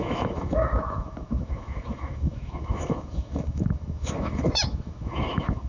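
Rubber chicken toy squawking again and again as a dog bites and shakes it, with a short, loud, high squeak about four and a half seconds in. The toy and the dog's feet rustle in the grass between squawks.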